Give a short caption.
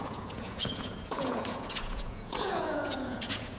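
Tennis rally on a hard court.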